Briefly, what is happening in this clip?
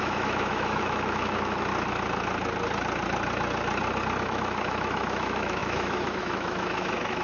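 Deutz-Fahr Agroplus 90 F tractor's diesel engine running as the tractor drives.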